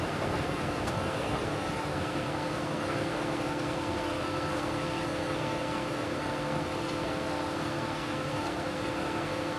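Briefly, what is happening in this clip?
Inside the cabin of an Airbus A380 at takeoff and initial climb: the steady rush of its Rolls-Royce Trent 900 engines at takeoff power and of air along the fuselage.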